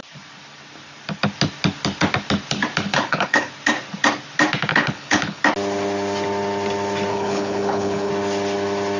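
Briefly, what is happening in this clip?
A quick, irregular run of sharp wooden clicks and knocks as glued pine blocks are pressed and fitted together by hand.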